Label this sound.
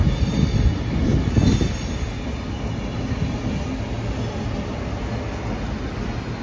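electric train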